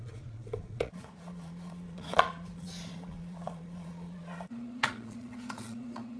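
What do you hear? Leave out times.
Minced chicken filling being worked by hand in a stainless-steel bowl after a spoonful of paste is added: scattered soft clicks and taps against the bowl, over a steady low hum whose pitch shifts several times.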